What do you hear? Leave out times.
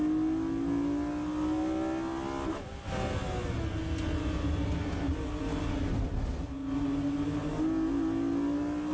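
BMW E36 M3 race car's straight-six engine heard from inside the cockpit at a standing race start.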